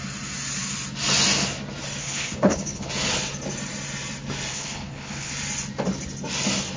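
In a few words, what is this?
breathing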